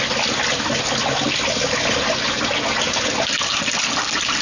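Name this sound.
water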